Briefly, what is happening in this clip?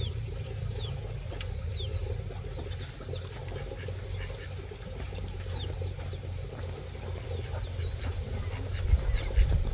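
Chickens calling: many short, high chirps that fall in pitch, over a steady low rumble.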